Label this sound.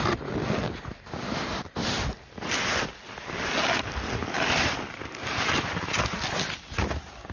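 snow shovel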